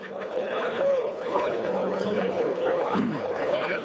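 Many people talking at once: crowd chatter with overlapping voices.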